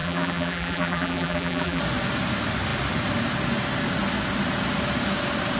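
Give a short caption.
Tea winnowing machine running steadily: its blower and the bucket elevator feeding it make a constant mechanical whirr with a steady hum.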